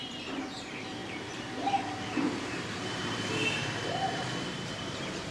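Short bird calls, a few brief chirps and rising-then-falling notes, over a steady background hum.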